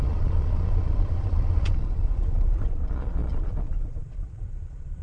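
Semi-truck diesel engine running, a low steady rumble heard inside the cab, with a single sharp click about one and a half seconds in. The sound drops in level near the end and begins to fade out.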